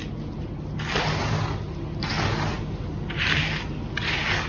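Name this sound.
concrete tool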